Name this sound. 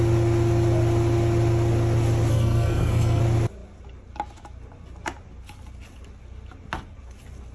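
machine hum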